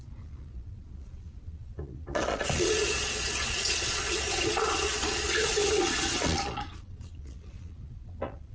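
A bathroom sink tap running for about four and a half seconds, starting and stopping abruptly, as a safety razor is rinsed under it between shaving passes.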